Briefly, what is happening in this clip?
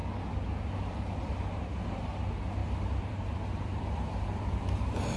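Steady low outdoor rumble of city background noise.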